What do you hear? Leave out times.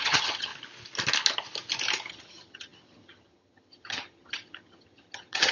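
Paper flour bag crinkling and rustling as it is tipped upside down and shaken to empty the last of the flour.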